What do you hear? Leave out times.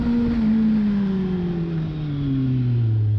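2005 Kawasaki Z750's inline-four engine through a full carbon exhaust with the dB killer removed, heard from the bike while riding. The revs rise and fall with each upshift, settling between bends.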